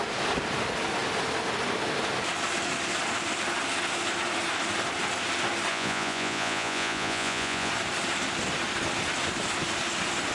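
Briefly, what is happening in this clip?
Stone-crushing plant running: the steady, loud noise of a jaw crusher and belt conveyors carrying crushed rock.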